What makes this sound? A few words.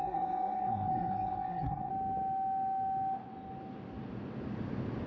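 bullet train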